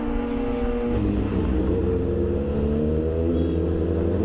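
Kawasaki Ninja ZX-6R's inline-four engine running as the bike is ridden; about a second in, the throttle opens and the engine pulls, its pitch rising slowly through the gear.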